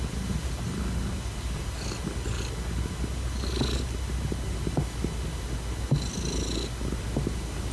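Domestic tabby cat purring, a faint steady low rumble, with a couple of faint clicks about five and six seconds in.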